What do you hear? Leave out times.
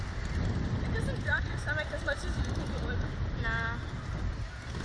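Wind rumbling on the microphone of the ride's onboard camera as the open slingshot-ride capsule sways.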